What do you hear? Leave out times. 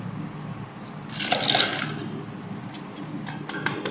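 Small plastic toys handled and set down on a hard surface.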